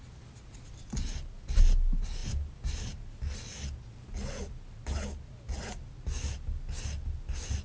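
Toy knife rubbing and scraping over a soft fabric toy bread roll, spreading a condiment piece in repeated short strokes, about two a second, starting about half a second in. A louder knock comes about one and a half seconds in.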